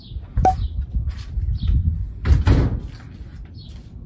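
A glass storm door opening: a sharp latch click with a brief metallic ring about half a second in, then a scraping rustle of the door and steps around the middle. Faint bird chirps in the background.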